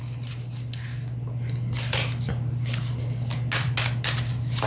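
A deck of oracle cards being shuffled by hand: scattered soft flicks and slaps of cards against each other, over a steady low hum.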